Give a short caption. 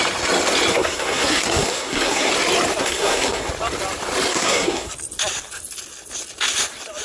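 Dog sled moving over snow.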